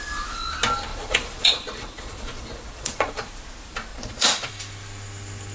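Several sharp clicks from the controls of a vintage Speedie Thermostatic TH 10 fan heater, the loudest about four seconds in. Right after it the heater switches on and its cross-flow fan motor starts with a low, steady hum.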